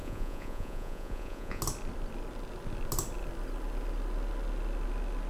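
Computer mouse clicking: two sharp clicks about a second and a half apart, over quiet room tone.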